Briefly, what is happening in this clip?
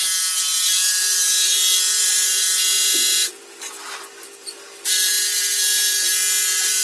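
Corded electric pet clipper running with a steady high buzz while trimming a Welsh terrier's coat.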